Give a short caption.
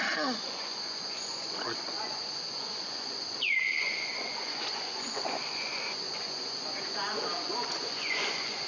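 Steady high-pitched drone of forest insects, with a few short calls and noises over it.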